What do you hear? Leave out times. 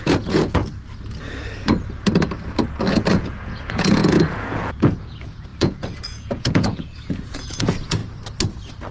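Steel winding cone being forced and twisted into the cut end of a garage door torsion spring with a winding bar: a run of irregular metal clicks, knocks and scrapes.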